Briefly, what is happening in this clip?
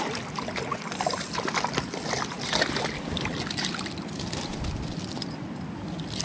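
Creek water trickling over stones.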